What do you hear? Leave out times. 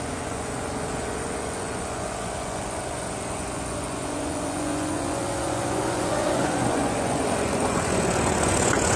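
Model Wickham railway trolley running with a steady engine-like hum and a few small clicks.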